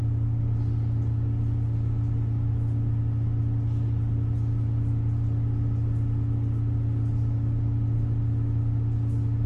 Soundscapes > Urban
A recording of the harmonies produced by machinery in the bottom level of a parking garage. Also contains some drips in the background. Equipment: Pair Clippy Omni mics Zoom F3 Field Recorder